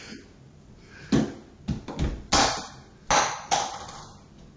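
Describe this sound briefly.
A few sharp knocks.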